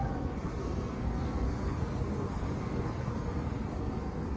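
Boat under way on open water: a steady motor rumble mixed with water and wind noise.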